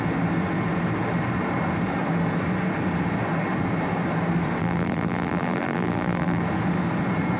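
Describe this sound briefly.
Vögele Super 1800-2 crawler asphalt paver's diesel engine running steadily.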